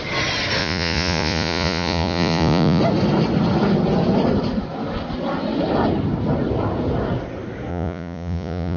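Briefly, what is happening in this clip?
Display aircraft flying past.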